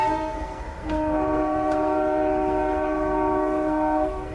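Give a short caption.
Diesel locomotive's multi-tone horn sounding two long blasts.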